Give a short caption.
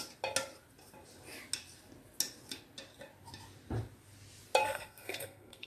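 Wire whisk scraping and tapping against the inside of a saucepan.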